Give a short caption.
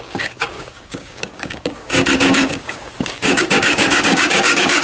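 Curved pruning saw cutting through small branches held against a log.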